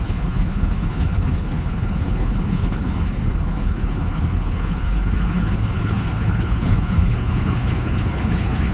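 Steady road and engine noise inside the cab of a moving pickup truck, mostly a low, even rumble.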